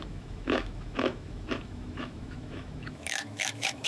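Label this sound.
chips crunching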